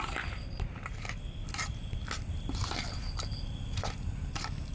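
Steel spoon clinking and scraping against a stainless steel bowl while stirring chopped raw pork with onion, ginger and chili, in irregular clinks about two a second.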